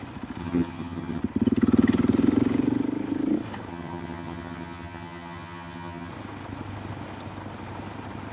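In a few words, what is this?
motorcycle engine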